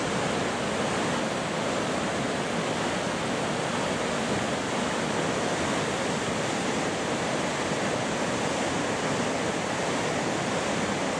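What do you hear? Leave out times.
Coquihalla River in flood, its churning floodwater rushing loud and steady.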